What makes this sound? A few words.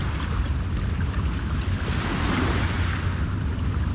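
waves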